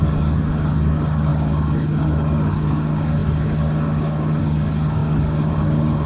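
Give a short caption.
Small outboard motor running at a steady speed, pushing an inflatable boat along; an even hum that holds the same pitch throughout.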